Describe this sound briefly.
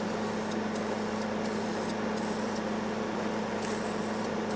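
Aerosol can of spray paint hissing in many short bursts with brief breaks between them, over a steady low hum.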